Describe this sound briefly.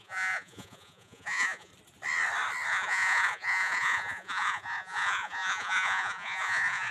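A flock of house crows cawing.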